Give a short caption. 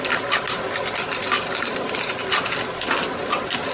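Plastic toy housing parts and small screws being handled during disassembly.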